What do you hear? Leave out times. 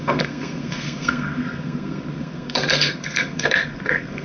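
Irregular clicks, taps and light knocks of parts being handled and fitted into a homemade tennis ball machine's metal frame and gear-and-motor assembly.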